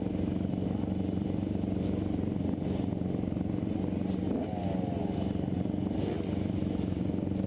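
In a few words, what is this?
dirt bike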